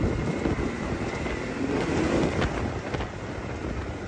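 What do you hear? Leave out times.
Side-by-side UTV engine running as it drives a rough trail, with knocks and rattles from the machine bouncing over the ground.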